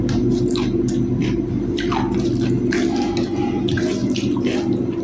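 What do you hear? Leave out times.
Wet squishing, with scattered small clicks and smacks, as rice and thin chicken gravy are mixed by hand on a steel plate and eaten, over a steady low hum.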